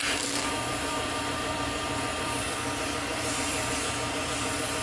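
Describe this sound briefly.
Wood lathe running with a steady hum while 400-grit sandpaper is held against the spinning cocobolo piece.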